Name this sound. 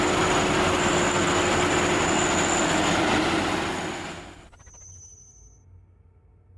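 combine harvester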